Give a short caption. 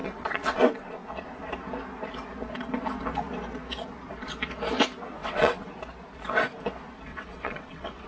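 Close-up eating sounds: wet chewing, smacking and slurping of soft, sticky glutinous rice in brown sugar syrup, in irregular bursts, with occasional sharp clicks and scrapes of a metal spoon in the bowl.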